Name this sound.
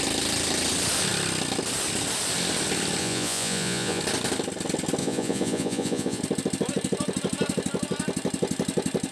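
small engine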